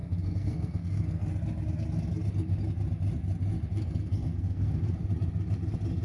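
Drag-racing Camaro's engine running at a steady, loud idle.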